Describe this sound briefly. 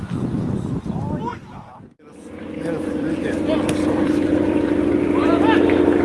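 Outdoor football match sound.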